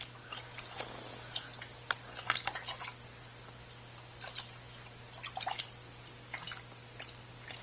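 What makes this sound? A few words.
dog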